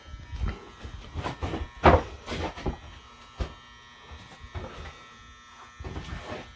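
A faint, steady electrical buzz, with a few short knocks and rustles of handling; the sharpest knock comes about two seconds in.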